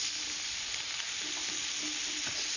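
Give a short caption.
Steak sizzling steadily on a hot iron griddle.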